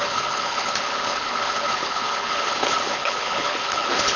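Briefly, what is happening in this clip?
Plastic LEGO bricks clicking and tapping as they are handled and pressed together by hand: a handful of sharp, separate clicks.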